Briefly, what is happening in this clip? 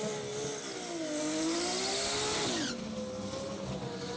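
Toyota Supra drag car doing a burnout.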